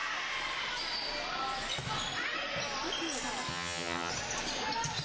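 Indoor volleyball rally in a large gym: sneakers squeaking on the court, players calling out, and a few thuds of ball contacts or footfalls, all echoing in the hall.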